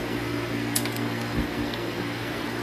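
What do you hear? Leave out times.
Electric workshop fan running with a steady motor hum and airflow noise. Several short clicks and knocks break through it.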